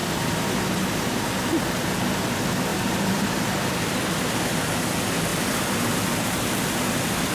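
Steady rush of running water from a pond's water feature, an even wash of noise with no breaks.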